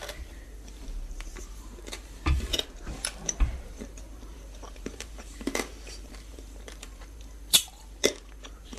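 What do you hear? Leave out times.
Close-up chewing and biting of spicy duck masala and rice eaten by hand.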